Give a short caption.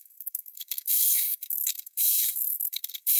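Small electric grinder run in about five short bursts, breaking biscuits down into crumbs, each burst starting and stopping abruptly. Light clicks and knocks come before the grinding starts.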